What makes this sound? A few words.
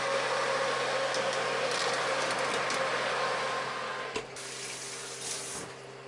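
oven fan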